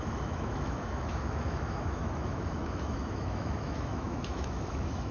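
Steady outdoor ambience: a faint, even drone of insects, with wind rumbling on the microphone.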